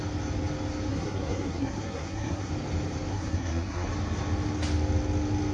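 Slow traction Otis goods lift car running: a steady hum and low rumble, with a single sharp click about four and a half seconds in.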